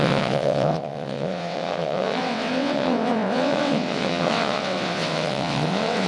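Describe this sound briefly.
Rally car engines at full throttle in a run of short clips, the pitch climbing and dropping again and again with gear changes and lifts.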